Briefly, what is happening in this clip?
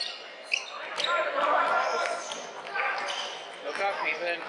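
A basketball dribbled on a hardwood court, with repeated bounces, under the voices of players and spectators calling out. All of it echoes in a large indoor sports hall.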